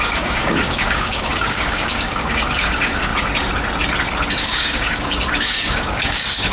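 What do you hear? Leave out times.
Old engine oil draining from the open sump drain plug of a 2008 Honda Civic 1.8 in a thin stream, splashing steadily into an oil drain pan.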